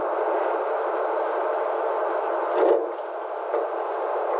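Steady, muffled machine noise as the manure spreader's rear door is lowered along its thawed track, with a bump about three seconds in.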